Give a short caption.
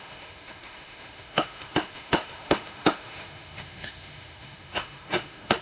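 Many short, sharp knocks at an irregular pace.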